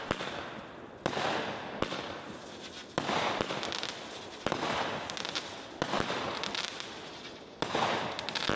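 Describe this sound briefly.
Black Cat Bull Run firework cake firing a long string of shots.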